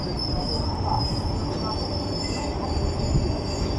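Passenger train coaches rolling slowly into the station: a steady low rumble of wheels on rails, with a thin, high, wavering wheel squeal over it.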